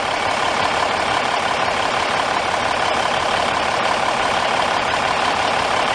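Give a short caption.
Cummins N14 14-litre inline-six turbo diesel in a 1998 Freightliner FLD120 semi truck, idling steadily.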